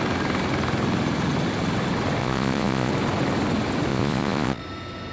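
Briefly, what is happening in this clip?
CH-53E Super Stallion heavy-lift helicopter running on the ground.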